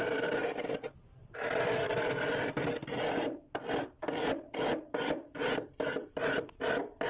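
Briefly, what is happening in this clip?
Big metal spoon scraping thick frost off the inside wall of a freezer: long drawn-out scrapes.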